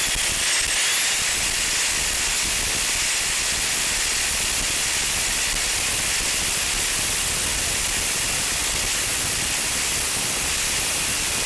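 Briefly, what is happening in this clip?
Electric motor of a Bosch Rotak 32 lawnmower whining as it spins its welded metal pulley.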